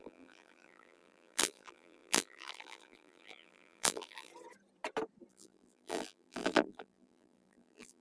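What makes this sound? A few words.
nail gun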